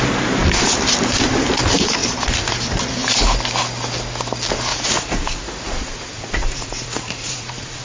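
Irregular footsteps, knocks and clicks of handling a camera, over a steady low hum.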